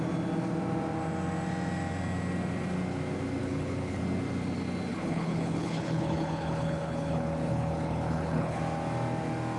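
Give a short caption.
CNC milling machine cutting a turbine blade under flood coolant: a steady, loud spindle and cutting sound with several held tones over a spray hiss.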